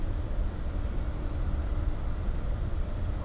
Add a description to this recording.
redundant power station hum, heard on the nearby cemetery. Chorzów power station is a thermal power plant located in Chorzów, Silesian Voivodeship, Poland. It has been in operation since 1898, since 2003 under the name Elcho. (Sony PCM D50, DPA4060)